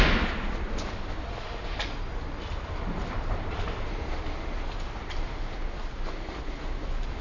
Ascolto il tuo cuore, città. I listen to your heart, city. Several chapters **SCROLL DOWN FOR ALL RECORDINGS** - Saturday market and plastic waste in the time of COVID19, Soundwalk
"Saturday market and plastic waste in the time of COVID19", Soundwalk
Chapter XXXIII of Ascolto il tuo cuore, città. I listen to your heart, city
Saturday April 4th 2020. Shopping in open market of Piazza Madama Cristina, including discard of plastic waste, twenty five days after emergency disposition due to the epidemic of COVID19.
Start at 3:52 p.m. end at 4:21 p.m. duration of recording 29'09''
The entire path is associated with a synchronized GPS track recorded in the (kml, gpx, kmz) files downloadable here:
Piemonte, Italia, 4 April 2020